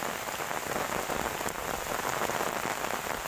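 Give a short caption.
Steady heavy rain falling on grass and a wet paved lane, an even hiss with no breaks.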